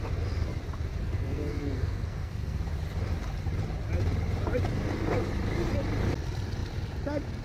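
Motorcycle engine running steadily while riding, a low rumble throughout, with faint voices over it.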